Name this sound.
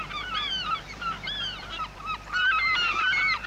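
bird flock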